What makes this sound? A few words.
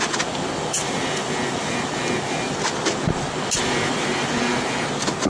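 angle grinder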